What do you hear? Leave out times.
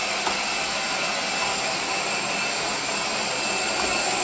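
Xiaomi Robot Vacuum E10 running on a tiled floor, its suction fan and brushes making a steady whir. It is heard in back-to-back clips at rising suction settings, from Silent through Medium to Turbo.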